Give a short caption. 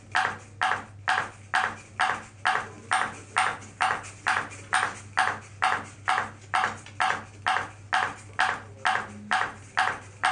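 A ping pong ball bouncing again and again off the clear dish of a ball-juggling robot.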